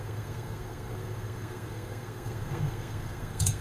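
A single sharp mouse click near the end, over a faint steady low hum.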